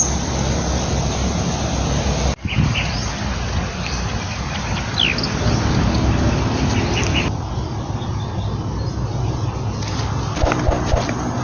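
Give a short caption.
Rural outdoor ambience: birds chirping now and then over a steady high insect drone and a low rumble.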